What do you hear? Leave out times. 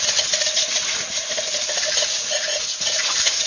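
Compressed-air blow gun blasting a loud, steady hiss into the spark plug wells, clearing dust so it cannot fall into the cylinders when the plugs come out.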